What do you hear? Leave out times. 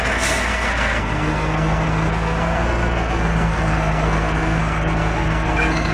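A Caterpillar 3208 V8 diesel in a 1976 Ford 8000 dump truck running, its speed stepping up and back down a few times.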